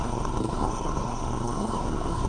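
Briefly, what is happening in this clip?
Sewer CCTV inspection equipment running: a steady, engine-like drone with several constant whining tones above it, and a few faint ticks.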